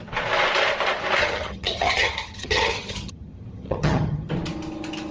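Ice cubes clattering inside a plastic ice bin for about three seconds, then a thump and a steady hum from the refrigerator's door dispenser as a glass is held under it.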